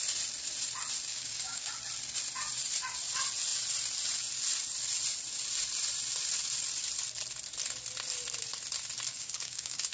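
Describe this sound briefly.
Rice sizzling as it fries in a nonstick wok, with a spatula scraping and turning it over and over.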